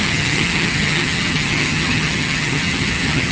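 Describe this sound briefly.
Floodwater of a swollen river rushing through whitewater rapids and pouring over a weir: a loud, steady, even rushing of churning water.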